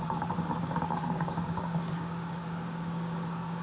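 Hookah water bubbling in short, irregular gurgles for about two seconds as smoke is drawn through the hose, then dying away, over a steady low hum.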